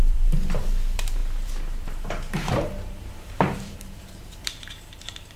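Scattered clicks and taps of small plastic toy pieces being handled on a tabletop, over a low hum that slowly fades out during the first few seconds.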